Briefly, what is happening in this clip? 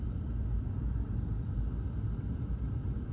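Jet airliner in flight, its engine and airflow noise making a steady low rumble.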